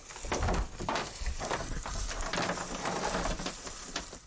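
Irregular rustling and scraping of electrical wire being dragged over dry leaves and dirt and fed into a conduit, with crackly strokes and a few low thuds.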